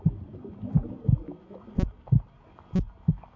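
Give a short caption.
Muffled underwater sound of river current picked up by a submerged camera.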